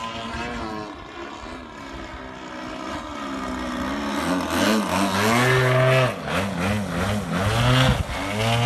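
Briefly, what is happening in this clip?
Gas engine and propeller of a 3D aerobatic RC airplane, pitch rising and falling with throttle changes.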